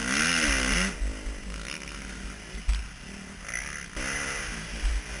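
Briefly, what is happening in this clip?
Motocross bike engine revving up and down as it is ridden hard around a dirt track, heard through an action camera mounted on the bike, with scattered sharp knocks and rattles.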